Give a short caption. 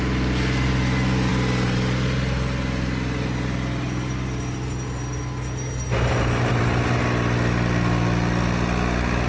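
Diesel tractor engines running steadily, across several clips.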